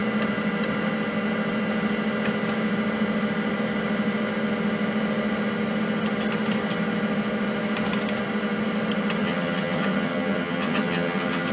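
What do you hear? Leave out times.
IBM PC AT running: the steady whir and hum of the system unit with its Seagate ST-4038 MFM hard drive spinning, holding several steady tones.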